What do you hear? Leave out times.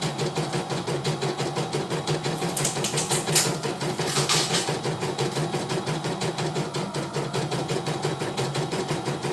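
CNY E900 computerised embroidery machine stitching a design in rapid, steady strokes, with its motor humming. A few brief louder rasping noises cut in.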